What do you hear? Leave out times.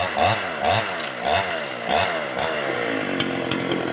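Two-stroke petrol chainsaw cutting through a felled palm trunk, its engine revving up and down over and over as the operator works the throttle.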